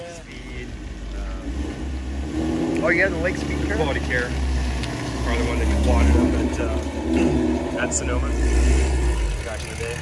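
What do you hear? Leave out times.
Steady low drone of a BMW's engine and tyres heard inside the cabin while it is driven on a race track.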